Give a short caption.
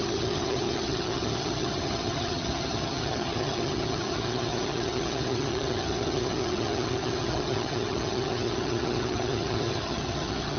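EF81 electric locomotive standing with a steady hum.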